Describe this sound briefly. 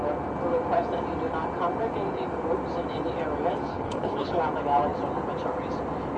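Steady jet engine and airflow noise heard inside the cabin of an Airbus A319 in flight, with indistinct voices talking over it.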